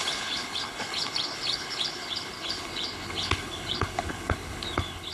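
Stone pestle striking in a stone mortar: about five sharp knocks roughly half a second apart in the second half. Before the knocks, a bird chirps rapidly and repeatedly in high, short falling notes.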